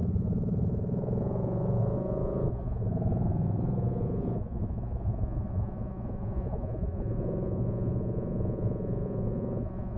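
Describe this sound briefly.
Motorcycle engine running on the move.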